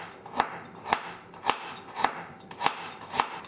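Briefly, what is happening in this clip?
Chef's knife slicing a small Japanese radish (daikon) into thin rounds on a wooden cutting board, each stroke ending in a crisp tap of the blade on the board. A few scattered cuts come first.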